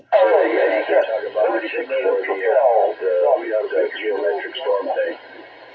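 Another station's voice received over a Galaxy DX 949 CB radio's speaker, thin and narrow-sounding with a steady hiss beneath it. The voice stops about five seconds in, leaving faint open-channel hiss.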